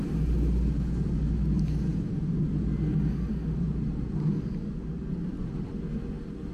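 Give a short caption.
Train passing over a level crossing.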